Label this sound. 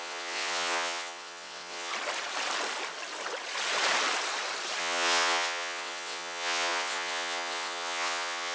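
ocean waves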